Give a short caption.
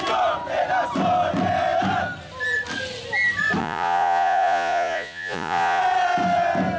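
A Shacshas dance troupe yelling together in unison.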